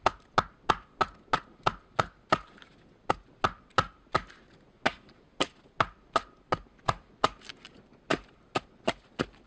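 Axe hewing a birch log: quick, steady blows of the blade biting into the wood, about three a second with a couple of short pauses. The blows stop about nine and a half seconds in, leaving a few faint knocks.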